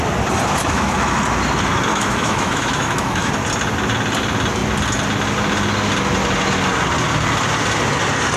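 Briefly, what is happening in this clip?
Electric steel-bar gate in motion, its drive and running gear making a noisy, steady mechanical drone.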